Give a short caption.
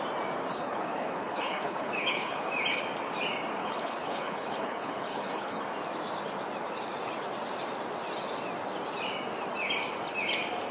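Steady outdoor background hum with small birds calling over it.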